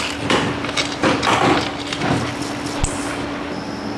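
Light clinks and taps of metal engine parts being handled and fitted into a motorcycle-type engine crankcase, with one sharp metallic click about three seconds in, the loudest sound.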